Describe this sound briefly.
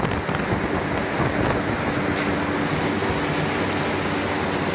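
Steady, loud industrial din of steel-plant machinery at a slag skimmer working a hot metal ladle, with a constant hum underneath.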